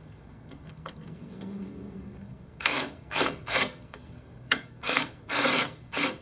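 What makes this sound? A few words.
cordless screwdriver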